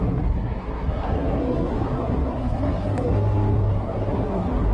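Steady wind rush over the microphone of a moving bicycle, with a low road rumble underneath.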